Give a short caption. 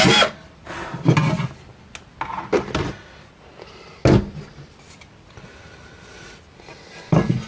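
Black+Decker cordless drill running steadily with a small 2 mm bit, drilling holes through sheet metal.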